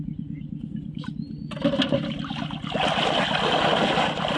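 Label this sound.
water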